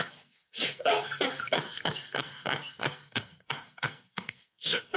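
Two men laughing hard in a quick run of short, breathy bursts, several a second, with no words.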